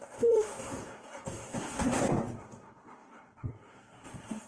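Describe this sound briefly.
Panting breaths.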